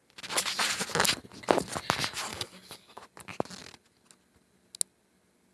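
Rustling and scraping handling noise close to the microphone for about three and a half seconds, broken by sharp clicks, as the recording device is moved and set down. A single click follows about five seconds in.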